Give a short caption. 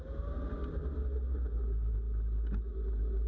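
Microlight trike's engine and pusher propeller running, the pitch rising and falling again and again as the throttle is worked on the ground.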